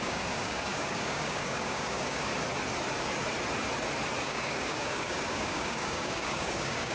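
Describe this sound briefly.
Heavy rain pouring down hard in a steady, unbroken hiss.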